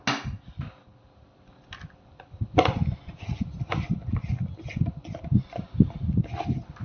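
Small plastic containers knocking and tapping against a plastic mixing bowl as ingredients are tipped in. There is a sharp knock near the start and another about three seconds in, then a run of quick, soft thuds and light clicks.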